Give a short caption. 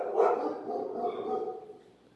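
Dogs barking almost without pause in a shelter kennel block, many barks overlapping, with brief lulls.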